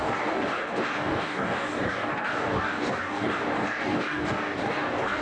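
Running workshop machinery: a steady, rapid clatter of small knocks over noise, with a constant hum.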